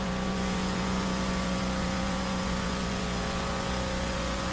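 Steady low electrical hum over a faint hiss, unchanging throughout.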